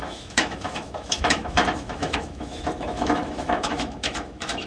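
Small, irregular clicks and rattles of a screwdriver and loose wires being worked at the screw terminals of an evaporative cooler's control board as the ground wires are unscrewed.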